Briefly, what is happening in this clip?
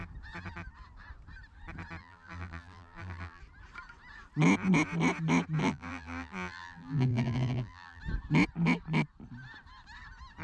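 Waterfowl calling from a large flock: about seven loud bursts of reedy calls close by, over the constant background chatter of many birds.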